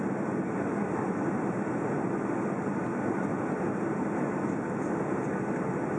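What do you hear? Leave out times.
Steady cabin noise of a Boeing 757 descending to land, heard from a window seat over the wing: the jet engines and the rush of air over the fuselage make an even, unbroken roar.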